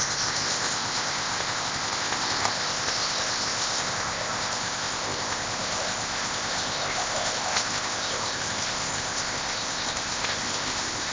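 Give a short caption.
Light rain pattering steadily.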